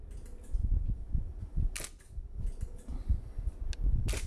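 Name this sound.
camera shutter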